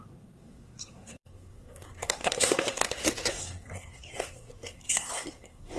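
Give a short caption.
Close-miked eating sounds: crunchy food being bitten and chewed. A long dense run of crunching early on gives way, after a cut, to quieter chewing and a few clusters of loud crisp bites.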